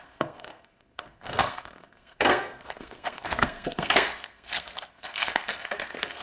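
Hands opening a cardboard trading-card hobby box and handling the foil card packs inside: irregular crinkling and rustling with scattered knocks. A louder burst about two seconds in comes as the box top is opened, and dense crinkling of the foil packs follows.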